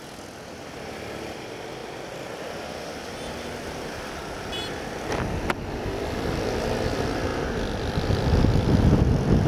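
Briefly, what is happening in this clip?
Motorcycle running under way, its engine and the wind on the mic growing steadily louder.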